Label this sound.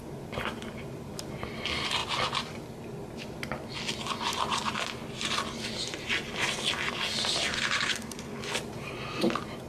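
toothbrush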